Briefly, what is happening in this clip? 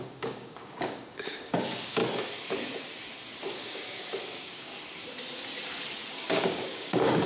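Plastic wash basin knocking and clattering against a sink.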